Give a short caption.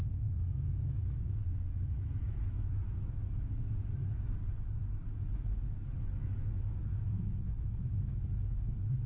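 Tram running along the track, heard from the driver's cab: a steady low rumble with a faint motor tone that rises and falls in pitch as the speed changes.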